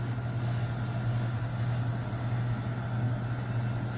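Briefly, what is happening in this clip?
Steady low hum with a faint even hiss, the constant background noise of a running machine or appliance.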